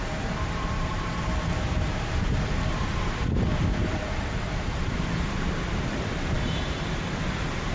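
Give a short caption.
Steady low rumble of city road traffic.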